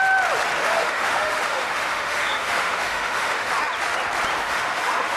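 Studio audience applauding steadily, with a brief high pitched call rising above the clapping at the very start.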